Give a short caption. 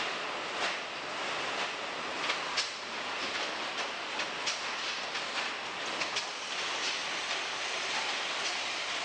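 Carton packing line running: steady machine noise from conveyors and a carton sealer, with irregular clattering knocks as cardboard boxes travel over the rollers.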